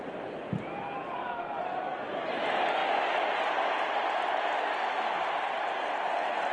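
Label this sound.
crowd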